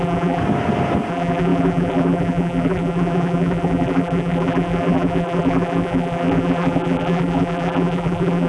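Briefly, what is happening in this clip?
Motorboat engine running steadily under way with a faint steady whine, mixed with wind rushing over the microphone.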